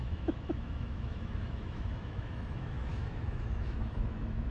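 Steady low rumble of an idling vehicle engine at a fuel station, with a few brief hisses about three and four seconds in.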